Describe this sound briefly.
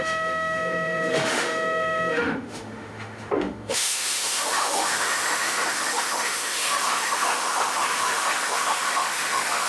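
CNC plasma cutter cutting quarter-inch steel plate.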